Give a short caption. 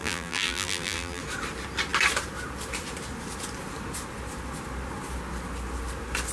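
A deck of tarot cards being shuffled by hand.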